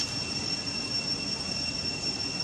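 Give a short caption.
Steady high-pitched insect drone held on one even tone, over a constant low rumbling background noise.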